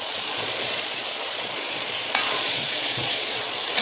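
Tomato sauce with pieces of salted fish sizzling hard in a stone-coated frying pan as a spatula stirs it, with steady hissing. Two light knocks of the spatula against the pan, about two seconds in and near the end.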